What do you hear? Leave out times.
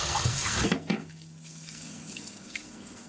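Tap water running into a stainless-steel bowl of rice in a sink.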